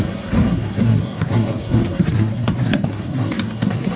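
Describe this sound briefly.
Steady low rumble of the boat's Detroit Series 60 diesel engine running, with hiss of wind and water over it and scattered small knocks on deck.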